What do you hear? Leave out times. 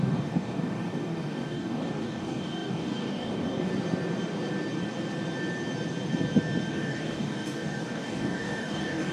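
Steady rushing wind and ship running noise on the open deck of a steamship under way.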